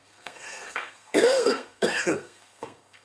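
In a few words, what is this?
cough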